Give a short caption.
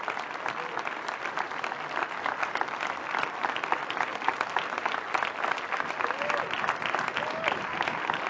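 Large crowd applauding steadily, a dense patter of many hands clapping, with a few scattered voices calling out.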